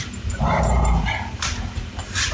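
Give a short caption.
A Bulldog puppy and an American Mastiff at rough play: a couple of short play barks.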